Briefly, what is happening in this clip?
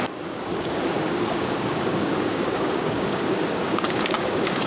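Shallow stream water rushing steadily over rocks, with three short dips in the sound where the shots change.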